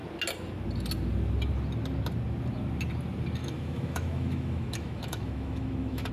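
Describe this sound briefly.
Metal wrenches clicking and clinking on a bolt and nut as they are turned by hand.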